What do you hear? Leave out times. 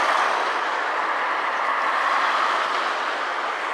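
Road traffic going by close at hand.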